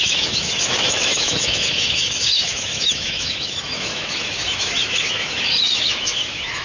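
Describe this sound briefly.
Budgerigars chattering, a continuous dense twittering of high chirps.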